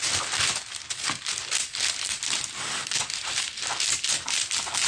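Plastic packaging crinkling and rustling as it is handled, in a quick, irregular run of crackles.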